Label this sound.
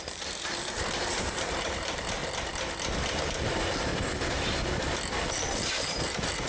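machinery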